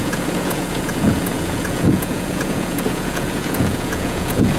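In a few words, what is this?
windshield wiper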